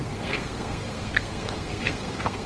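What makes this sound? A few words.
chewing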